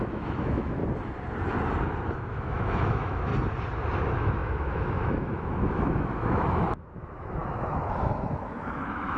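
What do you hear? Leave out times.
Jet engine noise of a Boeing 737-800 airliner (CFM56 turbofans) on final approach and landing, with wind on the microphone.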